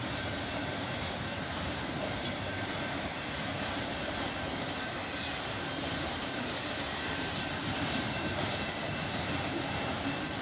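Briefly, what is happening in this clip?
Freight train of autorack cars rolling steadily past a grade crossing: a continuous rumble and clatter of steel wheels on the rails.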